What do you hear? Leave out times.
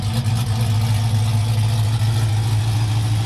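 Supercharged Hemi V8 of a Ram 1500 idling steadily on a cold start after three weeks of sitting, running through an open exhaust cutout.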